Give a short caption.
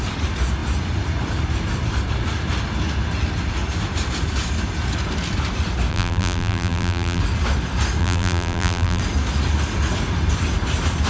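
A freight train of covered hopper wagons rolls past at close range, a steady rumble with the rapid clatter of wheels over the rail joints.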